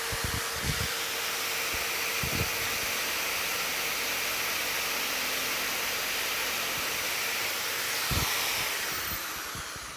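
Electric drill clamped in a shop-made horizontal borer running at a steady speed while it bores into the end grain of a softwood batten, with a few low knocks as the wood is handled. Near the end the drill is switched off and winds down with a falling whine.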